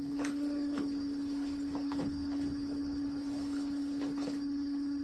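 A steady low electrical hum at one constant pitch, with a few faint clicks scattered through it.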